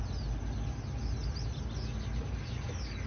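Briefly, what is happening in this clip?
Many small cage birds chirping in short, high, falling calls, scattered and overlapping, over a steady low rumble.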